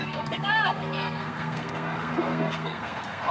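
Short calls and shouts from people across an open soccer field, over a steady low hum that stops about two and a half seconds in. A close male voice says 'Oh' near the end.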